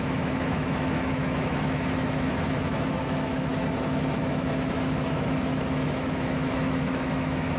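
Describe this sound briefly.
Maximus tracked screening plant running, its diesel engine giving a loud, steady drone with a constant low hum under dense mechanical noise.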